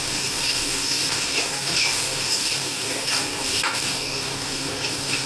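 Sliced onions, green chillies and herbs sizzling in hot oil in a frying pan while a metal spoon stirs and scrapes them, with a few sharp clicks of the spoon against the pan, the loudest a little under four seconds in.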